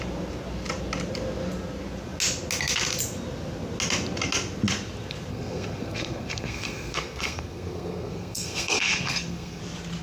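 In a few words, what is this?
laptop case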